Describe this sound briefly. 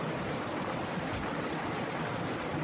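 Shallow rocky stream flowing: a steady, even rush of water, with a few faint knocks now and then.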